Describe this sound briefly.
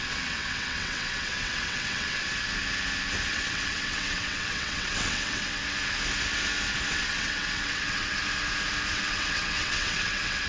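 Ski-Doo snowmobile engine running steadily under way, heard from the rider's seat over a steady rush of air noise. The engine note climbs slowly.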